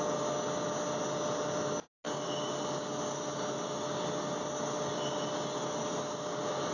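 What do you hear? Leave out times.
Steady mechanical drone with a fixed hum from a machine running in the background.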